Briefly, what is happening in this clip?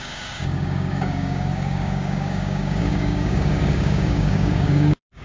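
A vehicle engine running hard close by.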